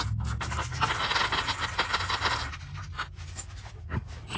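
Hand ratchet clicking rapidly as a rock rail mounting bolt is backed out, the clicking thinning to scattered clicks and knocks after about three seconds.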